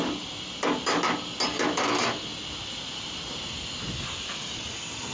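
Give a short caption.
Two quick runs of sharp clicks and knocks.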